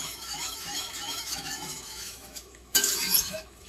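Wire whisk stirring cream into a mushroom sauce in a stainless steel pan, the wires swishing through the liquid and scraping the pan, with a louder scrape about three seconds in.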